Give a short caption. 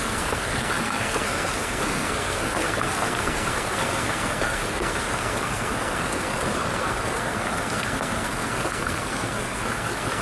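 Steady rain falling, with a few faint ticks scattered through it.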